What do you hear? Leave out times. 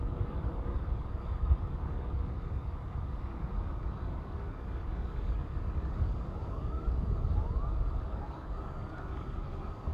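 Low steady rumble of vehicle engines and traffic.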